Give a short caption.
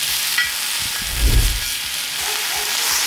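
Raw pork bacon sizzling as it fries on a very hot steel disco griddle, a steady hissing sizzle.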